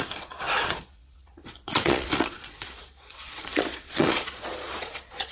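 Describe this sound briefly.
Shipping package being handled and opened: irregular bursts of paper and cardboard rustling and tearing, with a few sharp cracks.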